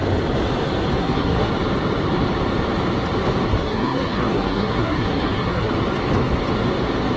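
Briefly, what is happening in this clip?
Steady in-car noise from a car on a snowy road.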